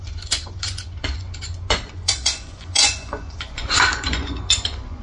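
Light metallic clinks and taps of tools and hardware being handled at a car's control arm, about a dozen short, irregular clicks, with a faint low hum underneath.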